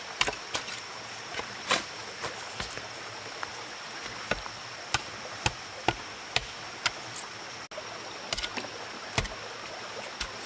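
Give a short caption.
Irregular sharp knocks and taps, bunched in spells of several close together, over a steady hiss and a thin, steady high tone.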